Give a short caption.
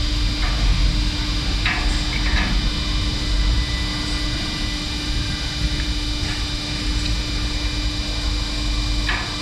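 Self-clinching fastener insertion press running idle, a steady hum with several steady tones. A few light metallic clicks and taps come through as the feed tooling is handled.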